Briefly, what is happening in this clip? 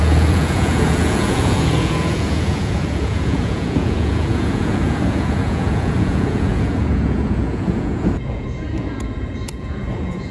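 Class 150 diesel multiple unit moving along the platform close by.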